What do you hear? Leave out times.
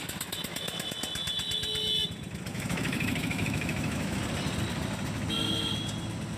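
JCB backhoe loader's diesel engine running steadily while the backhoe bucket digs, with occasional knocks and scrapes of the bucket in dirt and rubble.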